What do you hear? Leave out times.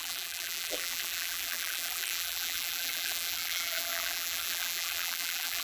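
Kitchen tap spraying hot water onto a stainless steel sink bowl and down the drain: a steady hiss and splash of running water, flushing grease out of a partly clogged drain pipe.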